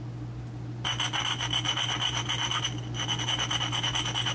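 Steel tooth of a Borg-Warner T90 transmission's first-reverse slider gear rubbed rapidly back and forth on the coarse side of a water-wetted sharpening stone, dressing a chipped tooth smooth. Quick, even scraping strokes, about eight a second, with a thin high ringing note over them, starting about a second in and pausing briefly about two seconds later.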